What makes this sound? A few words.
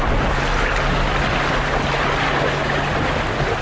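waves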